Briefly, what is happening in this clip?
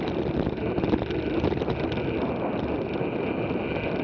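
Mountain bike rolling along a gravel dirt track: a steady rushing noise of tyres and air moving past the camera, with scattered clicks and rattles from the bike.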